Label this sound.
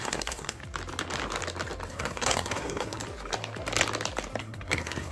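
plastic bag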